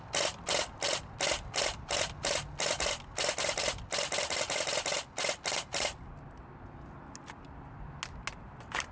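Airsoft electric gun (RWA Battle Arms Development SBR AEG) firing: a steady string of single shots about three a second, a short rapid burst about four seconds in, a few more single shots, then a few fainter shots near the end.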